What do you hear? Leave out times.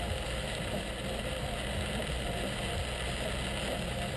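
Steady noise inside a car driving through heavy rain: rain beating on the roof and windshield over the engine and the hiss of tyres on the wet road, with a deep rumble underneath.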